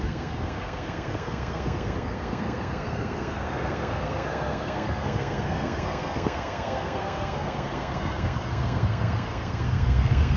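Two Kubota tractors' diesel engines running steadily under load as they drive rotary tillers through a flooded rice paddy. The low rumble grows louder for the last couple of seconds.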